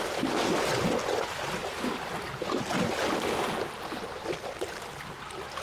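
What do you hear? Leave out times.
Moving water lapping and splashing: an irregular run of small splashes over a steady rush.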